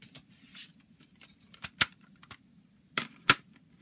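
Plastic CD jewel case being handled and snapped shut: a series of light clicks and taps, then two sharp plastic clicks about two seconds and three and a half seconds in.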